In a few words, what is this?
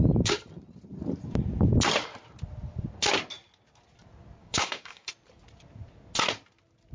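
air rifle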